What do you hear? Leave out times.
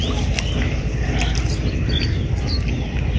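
Hands sloshing and stirring shallow, muddy paddy-field water while groping for fish, over a steady low rumble, with short high chirps throughout.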